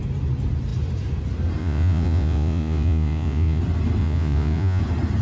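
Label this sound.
freight train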